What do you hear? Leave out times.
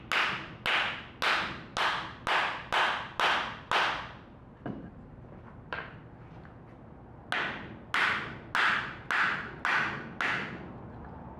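Hammer blows on a lathe tailstock, knocking it loose from its base.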